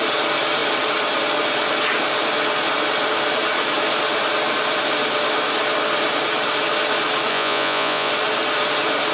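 Logan metal lathe running steadily, turning a 2-inch aluminium rod under a cut. A faint click comes about two seconds in.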